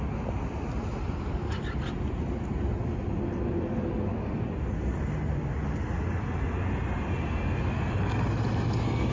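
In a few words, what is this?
crossing bell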